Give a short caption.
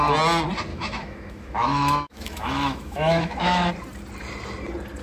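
Domestic geese honking: a string of loud nasal calls from several birds, in bouts with short pauses between them.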